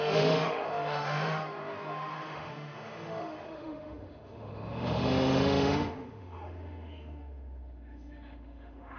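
Cadillac CTS sedan's engine revving hard in bursts as the car spins donuts, the loudest rev about five and a half seconds in, then running lower and steadier with a growling exhaust.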